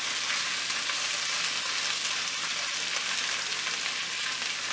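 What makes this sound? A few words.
frying vegetables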